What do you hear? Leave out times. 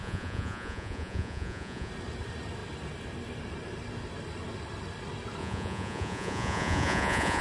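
Passenger train coaches rolling past on rails with a steady rumble.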